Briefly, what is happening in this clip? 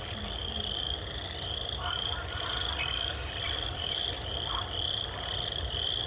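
A chorus of frogs calling steadily at the water's edge.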